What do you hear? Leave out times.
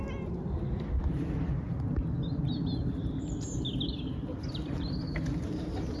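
Small birds chirping in short, high calls on and off throughout.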